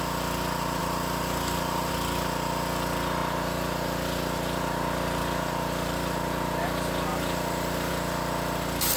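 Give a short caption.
Wilks USA TX625 petrol pressure washer's 7 hp four-stroke engine running steadily.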